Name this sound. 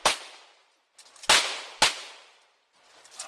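pistol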